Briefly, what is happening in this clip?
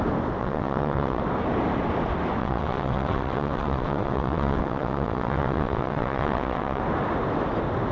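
Steady, loud wind noise as air rushes over an action camera's microphone in paragliding flight.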